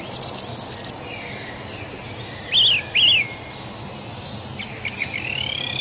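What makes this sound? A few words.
bird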